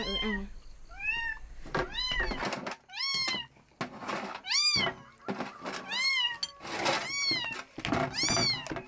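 Cat meowing over and over, about one call a second, each meow rising and then falling in pitch.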